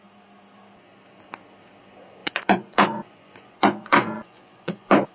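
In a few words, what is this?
buffing wheel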